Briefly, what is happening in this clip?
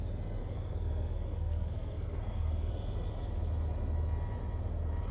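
Steady low rumble of wind buffeting the microphone.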